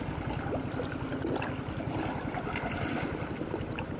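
Steady wind and sea-water noise at a rocky shoreline, with faint scattered clicks.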